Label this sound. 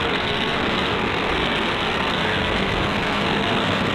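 scooter engine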